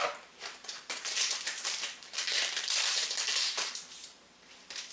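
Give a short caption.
Yu-Gi-Oh! trading cards and a booster-pack wrapper being handled.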